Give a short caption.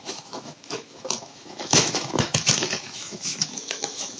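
Cardboard shipping box being worked open by hand: packing tape tearing and cardboard scraping and rustling in irregular bursts.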